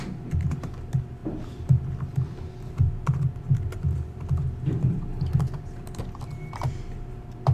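Typing on a computer keyboard: an irregular run of keystrokes, heard mostly as soft low thuds with a few sharper clicks.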